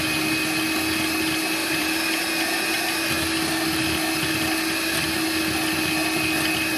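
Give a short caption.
Electric hand mixer running, its beaters whipping butter in a glass bowl.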